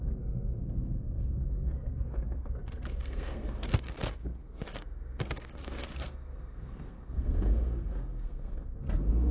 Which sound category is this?
Soundscapes > Other